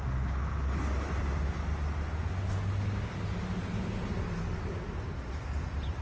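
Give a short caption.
Road traffic.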